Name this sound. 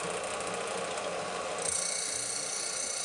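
belt sander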